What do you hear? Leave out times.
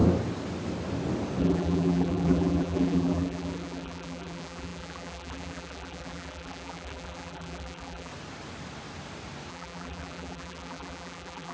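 Steady hiss of rain.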